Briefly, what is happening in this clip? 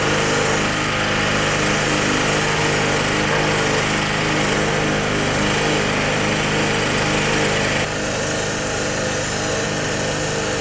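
Pressure washer running steadily, its motor droning under the hiss of the high-pressure spray washing a marble statue.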